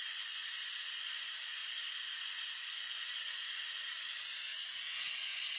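Compressed air hissing steadily out of a quad tyre's valve with the compressor's air chuck clipped on, as the tyre is let down.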